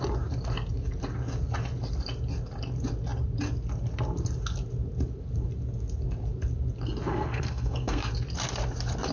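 A person chewing and biting honey barbecue chicken wing meat off the bone, with irregular small clicks and crunches, busier near the end.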